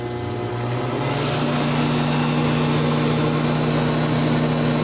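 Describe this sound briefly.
Over-the-range microwave oven starting up after its keypad beeps.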